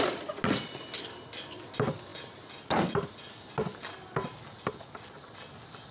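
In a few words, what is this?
basketball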